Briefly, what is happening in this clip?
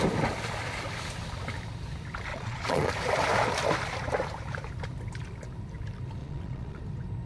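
Monkeys splashing in shallow muddy water.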